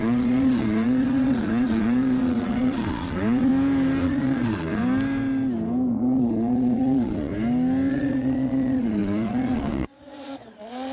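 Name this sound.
snowmobile engine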